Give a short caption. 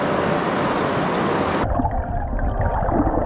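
Rushing river water.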